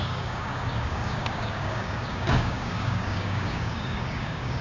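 Steady low background hum with a single sharp knock about two and a half seconds in.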